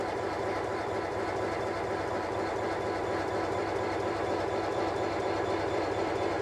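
Irish Rail Class 071 diesel-electric locomotive's EMD twelve-cylinder two-stroke engine running alongside the platform, a steady, unchanging drone.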